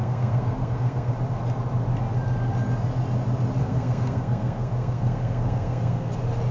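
Steady low mechanical hum with a rumble beneath it, even in level throughout.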